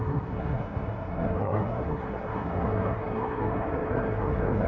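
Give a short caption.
Delta-wing fighter jet's engine noise during a flying display.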